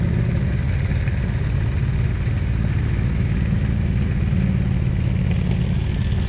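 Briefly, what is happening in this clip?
Harley-Davidson Road Glide's V-twin engine running at steady cruising speed, heard from the bike itself, with wind and road noise over it. The engine note shifts a little up and down over the ride.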